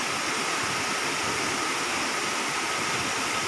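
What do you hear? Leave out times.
Wide curtain waterfall pouring in many thin strands down a cliff into a rocky pool, with rapids over rocks: a steady, even rush of falling and running water.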